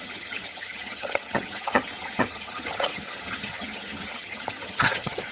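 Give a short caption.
Hands turning and rubbing pieces of pork fat through white powder in a plastic basin.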